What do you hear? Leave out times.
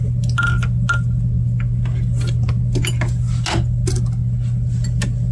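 Scattered light clicks and taps of hands working the metal parts of a vintage Singer sewing machine while the bobbin is taken out for refilling, with a few short squeaks and a faint steady low hum underneath.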